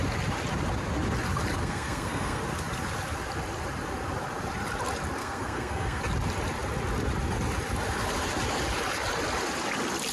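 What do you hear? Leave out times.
Wind buffeting the microphone over small sea waves washing in the shallows.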